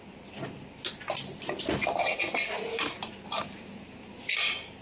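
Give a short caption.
Kitchen clatter of a metal utensil against an aluminium cooking pot.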